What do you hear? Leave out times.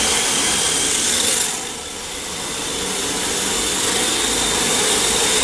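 Small electric motor of a radio-controlled car whining as it drives over concrete, the pitch rising and falling with its speed over a steady hiss, with a few clicks.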